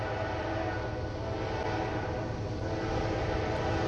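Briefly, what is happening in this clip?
Air horn of an approaching Norfolk Southern GE C40-9 diesel freight locomotive, sounding a steady multi-note chord over the low rumble of the train. It grows gradually louder as the train nears.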